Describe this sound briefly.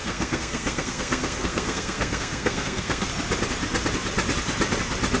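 Narrow-gauge steam locomotive working towards the listener, its exhaust beats growing steadily louder.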